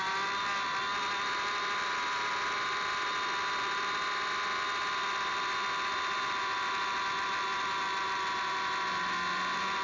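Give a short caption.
Hubsan X4 micro quadcopter's four small motors and propellers whining steadily in flight, heard loud and close from the camera carried on the drone.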